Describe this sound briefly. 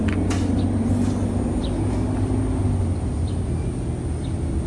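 A motor engine running steadily with a low hum.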